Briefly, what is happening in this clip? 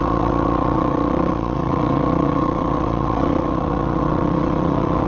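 ATV engine running steadily at low trail speed, its pitch rising and dipping slightly with small changes of throttle.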